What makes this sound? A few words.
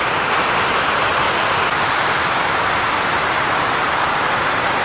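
waterfall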